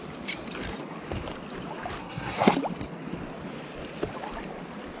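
Steady rush of river water with wind on the microphone, broken by a few faint clicks and one brief louder sound a little past halfway.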